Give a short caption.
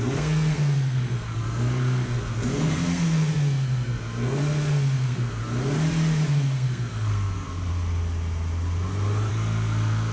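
2007 Holden Astra AH's engine revved in four quick blips that fall back each time.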